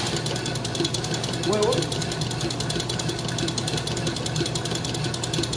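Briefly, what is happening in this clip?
Electric mixer motor running steadily with a fast, even pulsing hum.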